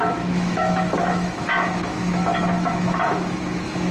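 Drill-floor noise of an offshore oil rig: about six metallic clanks that ring briefly, from steel tools and drill pipe being handled at the rotary table, over a steady low machinery hum and a hissing background.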